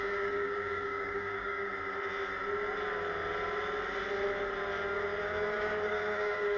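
DJI Phantom quadcopter's electric motors and propellers whining steadily, heard from the GoPro mounted on the drone. The pitch wavers a little around the middle as the motors change speed.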